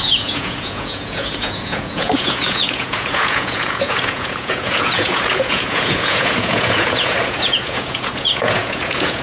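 Baby chicks and ducklings peeping: short, high, falling cheeps scattered throughout, with light clicks and rustling in wood-shaving bedding and one sharp knock about eight and a half seconds in.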